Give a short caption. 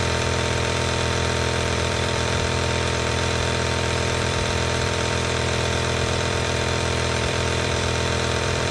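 Compressor nebulizer running steadily, its small electric air compressor giving a constant mechanical hum and buzz.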